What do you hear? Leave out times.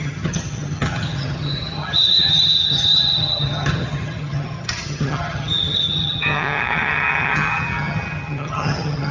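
Basketball gym sounds: a ball being dribbled and players' and spectators' voices echoing in the hall.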